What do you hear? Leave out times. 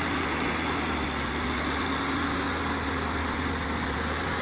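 Diesel engine of a wheeled forestry forwarder running under load as it works through deep mud, a steady low drone.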